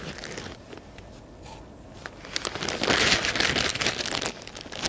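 Plastic bag of rice being handled, crinkling and crackling irregularly, loudest in a longer stretch a little after the midpoint.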